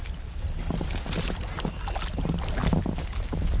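Water splashing and sloshing as a hooked channel catfish thrashes at the surface close to the bank while it is brought in, over a steady rumble of wind on the microphone.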